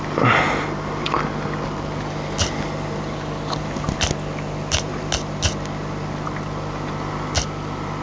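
Aquarium equipment humming steadily, with a brushing sound about half a second in and about a dozen sharp clicks scattered through it.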